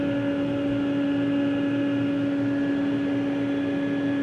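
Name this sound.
shop vac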